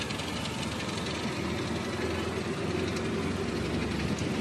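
Auto-rickshaw engine running steadily, heard from inside the open cabin as it moves through traffic, with road noise.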